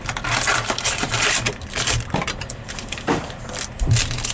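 Sports trading card packs being handled: wrapper crinkling and cards clicking and sliding against each other in quick, irregular rustles.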